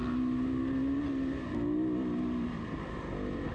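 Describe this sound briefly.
Dirt bike's engine heard from on board, its pitch rising and falling as the throttle opens and closes.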